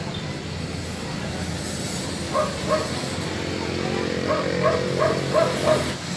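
A dog barking in short bursts over a steady low background hum: two barks at the start, two about two and a half seconds in, then a quick run of about six barks past the middle.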